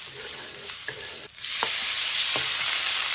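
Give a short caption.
Chopped chicken sizzling in oil as it is stir-fried in a wok, with a wooden spatula knocking against the pan.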